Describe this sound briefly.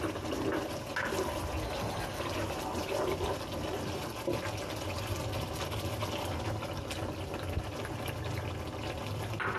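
Thick chicken karahi gravy bubbling and sizzling steadily in a wok-like karahi on a gas burner, with a few sharp knocks of the spatula against the pan.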